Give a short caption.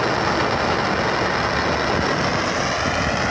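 Handheld propane torch burning with a steady hiss under a paper cup of water that is just starting to boil.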